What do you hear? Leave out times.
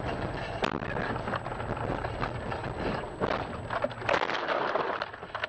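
A car leaving a snowy road and ploughing through deep snow in a field: road rumble gives way to knocks, bangs and rattles from the body.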